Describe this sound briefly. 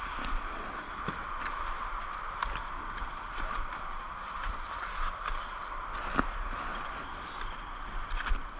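Steady hiss with a flickering low rumble and scattered knocks: movement and handling noise from a skier's body-worn camera while shuffling onto a chairlift.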